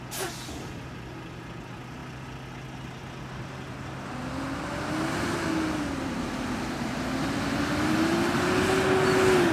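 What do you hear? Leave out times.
Semi trucks' diesel engines idling at a railroad crossing.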